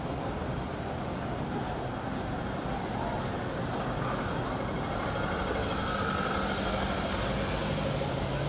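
Busy city street ambience: a steady wash of traffic and vehicle engines with crowd noise. A low engine hum becomes more prominent in the second half.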